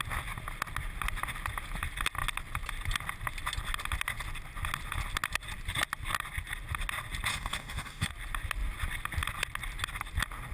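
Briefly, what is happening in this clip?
Mountain bike rattling and knocking over a rough dirt track, with dense irregular clatter from the bike and the camera on it over a low rumble of wind on the microphone.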